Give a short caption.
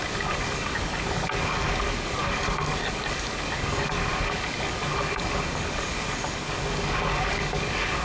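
Kayak paddling on calm water: paddle blades dip and splash in an irregular rhythm, with scattered sharp knocks.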